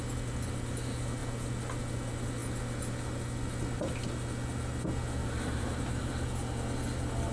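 Silicone pastry brush dabbing melted butter onto soft raw dough, soft squishing over a steady low hum. Two light clicks about a second apart come a little past the middle.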